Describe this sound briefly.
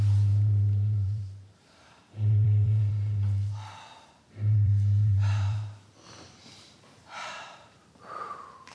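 Traditional Māori blown instruments (taonga pūoro).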